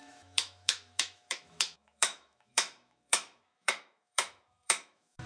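A hammer driving a glued wooden wedge into the top of a new axe handle: eleven sharp knocks, quick at first, then slowing to about two a second.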